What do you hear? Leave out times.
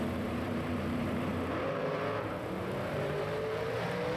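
A drag-racing car's engine at full throttle, launching and running down the strip.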